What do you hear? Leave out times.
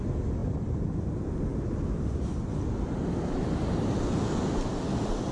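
Ocean surf breaking and washing up the beach under a steady low rumble of wind buffeting the microphone.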